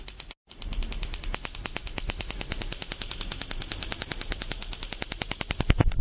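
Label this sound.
Tesla coil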